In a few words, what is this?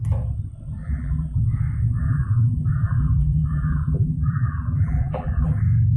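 crow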